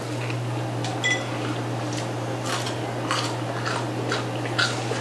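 Chewing of crispy fried catfish nuggets and fries: scattered short crunches every half second or so, over a steady low hum.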